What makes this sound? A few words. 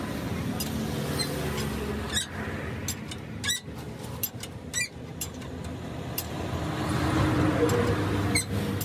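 traffic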